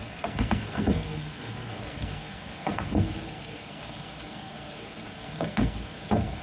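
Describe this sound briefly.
Ackee and saltfish sizzling softly in a frying pan as a wooden spoon stirs it, with a few scattered knocks and scrapes of the spoon against the pan.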